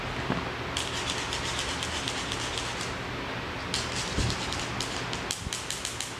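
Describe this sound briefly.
Rapid light scratchy clicking and rustling in two runs, over a steady background hiss.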